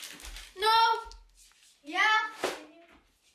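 Girls' voices making short wordless exclamations: a breathy rush of air, then two loud cries about a second apart, reacting to the heat of jalapeño Cheetos that they say is burning their lips.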